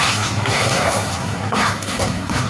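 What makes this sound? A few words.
spatula stirring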